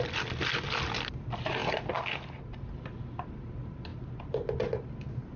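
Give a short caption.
Frozen berries poured from a plastic bag clattering into a plastic blender cup.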